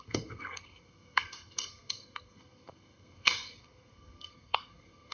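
Plastic Lego Technic parts and battery box clicking and knocking as they are handled and fitted together: a few separate sharp clicks, the loudest about three seconds in.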